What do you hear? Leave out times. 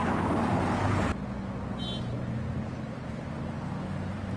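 Ferrari and other supercar engines driving in city traffic.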